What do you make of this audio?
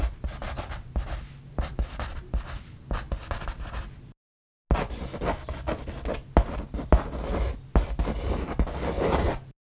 Sound effects > Objects / House appliances
Pencil write words
Pencil scribbles/draws/writes/strokes words.
draw, pencil, write